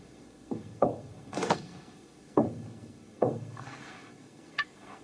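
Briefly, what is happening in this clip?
A series of about eight irregular knocks or thuds, each with a short echoing tail.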